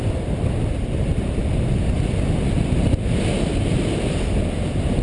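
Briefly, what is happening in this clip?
Wind rushing over the microphone in paragliding flight.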